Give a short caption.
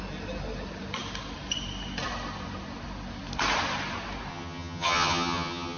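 Badminton rackets hitting a shuttlecock back and forth in a doubles rally.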